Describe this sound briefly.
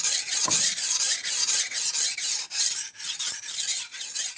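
A leaf-spring-steel knife blade stroked rapidly back and forth on the wet coarse side of a Diamond-brand (ตราเพชร) sharpening stone.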